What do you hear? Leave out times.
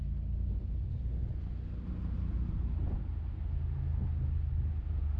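Sea Ray 480 Sedan Bridge motor yacht running at cruising speed: a steady low engine drone, with wind buffeting the microphone and water rushing past the hull.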